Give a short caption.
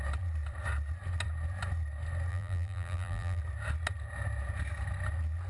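Side-by-side UTV's engine running under way over a rough dirt trail: a steady low drone that rises and falls a little with the throttle, heard from inside the open cab, with a few short knocks and rattles from the bumps.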